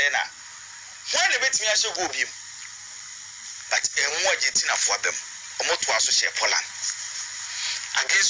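Only speech: a voice talking in short phrases with pauses, thin and lacking bass like an FM radio broadcast, with a steady hiss between phrases.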